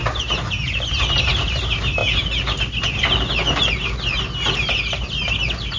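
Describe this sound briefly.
A group of young chicks peeping constantly, many short high calls overlapping without a break.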